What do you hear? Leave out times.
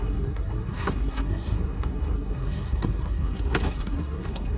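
Steady low hum inside a car cabin.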